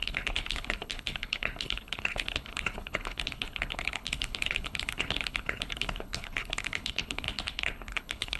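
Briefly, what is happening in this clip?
Steady typing on a custom mechanical keyboard: a KBD8X MKII TKL with lubed and filmed Alpaca V2 linear switches in a polycarbonate plate, under PBT keycaps. A dense, even run of keystrokes with a couple of brief pauses.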